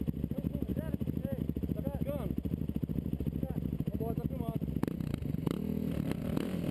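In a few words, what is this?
dirt bike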